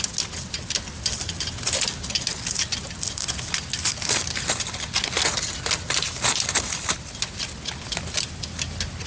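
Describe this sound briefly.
Red-legged partridges calling.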